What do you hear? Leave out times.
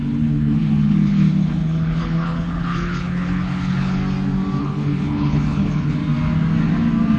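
Volkswagen Gol race car engine heard from inside the stripped, roll-caged cabin. It is blipped up and down several times.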